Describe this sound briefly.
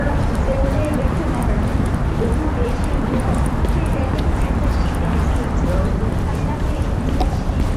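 Footsteps of a person walking at a steady pace on a paved path, faint against a steady low background rumble.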